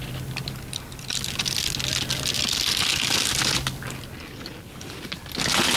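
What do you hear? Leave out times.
African elephant tearing at a spiny aloe with its trunk.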